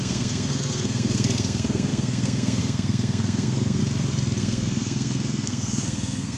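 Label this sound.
road traffic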